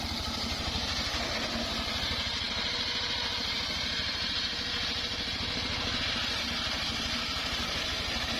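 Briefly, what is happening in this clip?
Engine of a homemade circular sawmill running steadily.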